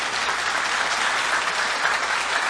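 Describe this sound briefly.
Audience applauding.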